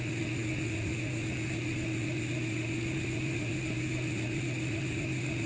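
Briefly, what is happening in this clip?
Steady, unchanging mechanical hum with a high whine from a running Longer Ray 5 diode laser engraver.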